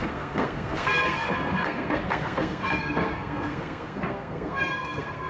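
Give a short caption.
Essex Terminal Railway #9, a coal-fired 0-6-0 steam locomotive, chuffing loudly as it passes close by. Its wheels click over the rails with intermittent high metallic ringing, and the sound fades as it moves away.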